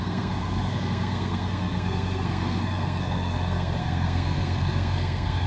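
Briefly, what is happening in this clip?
John Deere tractor's diesel engine running steadily with a low, even hum as it works a muddy field.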